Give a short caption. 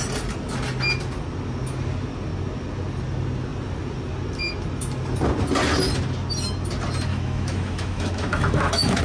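Coins fed into a drinks vending machine with a run of small clicks.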